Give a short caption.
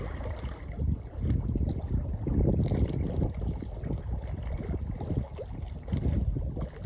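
Wind buffeting the microphone in uneven gusts, a low rumbling noise, with faint lapping of water at the shore.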